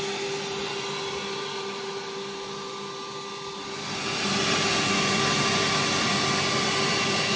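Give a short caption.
A small electric motor running steadily, a constant whine over a hiss.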